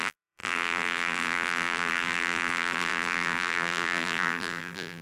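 Audience applauding and clapping, fading out over the last second or so. A brief dropout near the start cuts the sound to silence for a moment.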